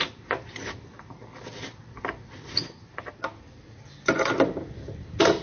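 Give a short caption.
Seat-belt mounting hardware, a steel bolt, washers and the belt's metal anchor plate, clinking and rattling in irregular clicks as it is handled and threaded in by hand.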